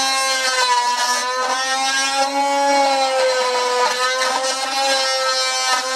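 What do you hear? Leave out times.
Dremel rotary tool running at high speed in a hobby drill-press stand, with a spiral RotoZip-style cutting bit boring into wood; its whine wavers and dips as the bit bites.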